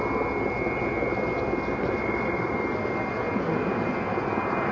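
Avro Vulcan's four Rolls-Royce Olympus turbojets heard in a distant head-on approach: a steady rushing jet noise with a thin high whine above it.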